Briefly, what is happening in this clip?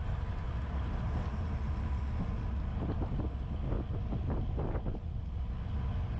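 Wind buffeting the microphone of a camera moving along with a road bicycle at riding speed: a steady low rumble broken by many irregular gusty thumps.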